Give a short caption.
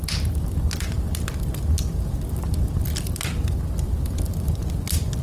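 Wood fire burning in a fireplace: irregular sharp crackles and pops from the burning logs over a steady low rumble of the flames.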